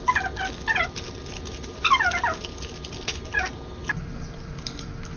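Plastic wrapper of a cereal bar crinkling as it is opened, with a string of short high chirps that fall in pitch, like a bird calling. Both stop abruptly about four seconds in, leaving only a faint steady hum.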